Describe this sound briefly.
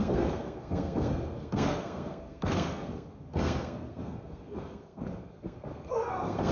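Pro wrestling strikes landing: about half a dozen sharp slaps and thuds of hands and forearms hitting bare chests and bodies.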